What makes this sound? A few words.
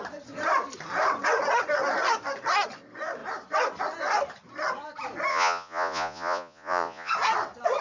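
dog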